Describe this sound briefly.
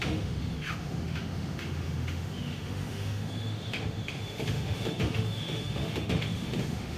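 A metal spatula clanking and scraping against a steel wok as noodles are stir-fried, sharp irregular knocks over a steady low rumble.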